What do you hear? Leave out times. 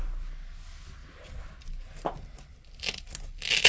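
Small strips of hook-and-loop (Velcro) tape being peeled off a Velcro-covered board.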